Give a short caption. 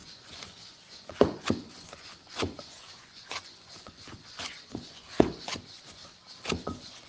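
Gloved hands mixing and kneading flour dough in a glass bowl.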